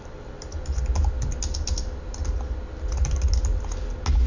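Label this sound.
keyboard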